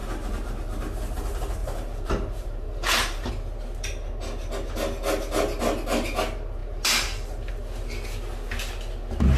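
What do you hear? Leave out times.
Rotten wooden door-frame molding being worked by hand: irregular scraping and rubbing of wood, broken by several sharp knocks and cracks spread through the stretch.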